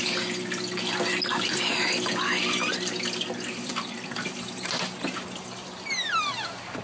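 A low steady hum under handling rustle, then a sharp click about four and a half seconds in, a squeak sliding down in pitch, and another click near the end: a door being unlatched and swung open on its hinges.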